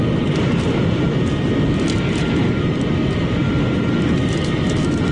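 Car cabin noise at motorway speed: a steady rush of tyre and wind noise with the engine's drone underneath.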